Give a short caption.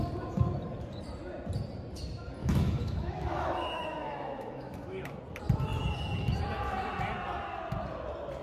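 Volleyball rallies in a large, echoing gym: several sharp smacks of the ball being hit.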